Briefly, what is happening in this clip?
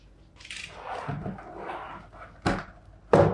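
Cardboard speaker box being opened and handled on a table: a rustling scrape of packaging and three sharp knocks as the box and its parts are moved and set down.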